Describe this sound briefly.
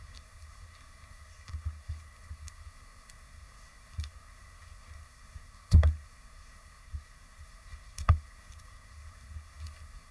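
Hand work on ATV wiring: scattered light clicks and low thumps of parts and tools being handled on the metal frame.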